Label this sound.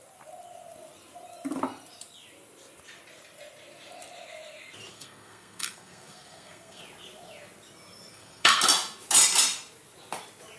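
pots and pans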